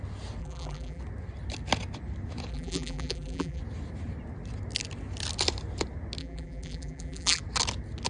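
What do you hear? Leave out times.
Paper wrapping crinkling and tearing by hand in irregular crackles as an axe head is unwrapped.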